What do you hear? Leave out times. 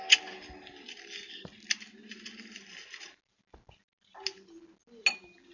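Scissors cutting open filled rubber balloons.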